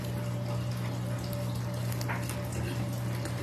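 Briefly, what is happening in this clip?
Metal fork scraping and clinking against a ceramic plate as pizza is cut into pieces, with scattered short clicks over a steady low hum.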